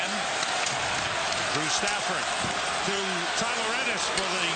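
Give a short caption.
Hockey arena crowd noise, a steady mass of many voices, with scattered knocks and clacks from sticks, puck and boards during live play on the ice.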